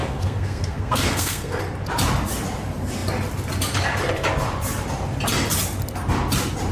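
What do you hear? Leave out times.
Machinery clattering: irregular knocks and clacks over a steady low hum.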